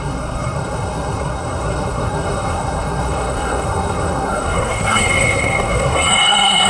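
DB Class 294 diesel shunting locomotive running light as it approaches, its low engine rumble growing steadily louder. There is a single click about five seconds in, then the wheels squeal near the end, a loud high screech with several tones at once.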